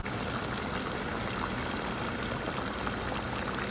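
Beef and tripe kare kare in peanut sauce simmering in a pot: a steady bubbling hiss with small scattered pops.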